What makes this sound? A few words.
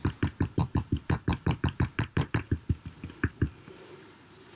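paint dabbing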